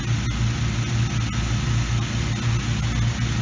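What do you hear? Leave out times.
Engine-driven inflator fan running steadily, a low hum under a constant rush of air, blowing cold air into a hot-air balloon envelope lying on its side: the cold-inflation stage before the burner is lit.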